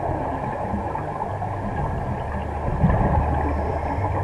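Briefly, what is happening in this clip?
Muffled underwater ambience in a diving pool: a steady low rumble and hum.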